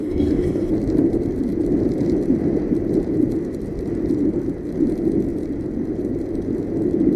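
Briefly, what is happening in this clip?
Yamaha NMAX scooter riding on a wet road: a steady blend of engine, tyre and wind noise on the onboard camera's microphone.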